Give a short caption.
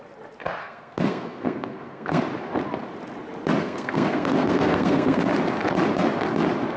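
Aerial firework shells bursting.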